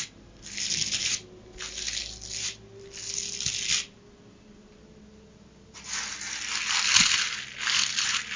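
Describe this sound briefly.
Toilet brush bristles scratched close to the microphone, first in short separate strokes.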